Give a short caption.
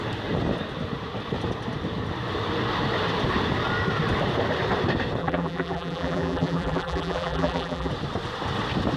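Moving passenger train running steadily: wheels rumbling and rattling on the track, heard from inside a sleeper coach at an open window.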